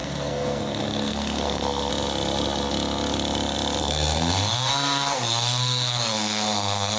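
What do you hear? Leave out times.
Two-stroke chainsaw running at a steady low speed.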